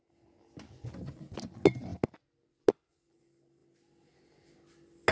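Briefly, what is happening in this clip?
Cookware and cabinet doors being handled, metal pans clattering.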